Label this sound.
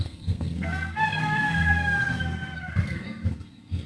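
rooster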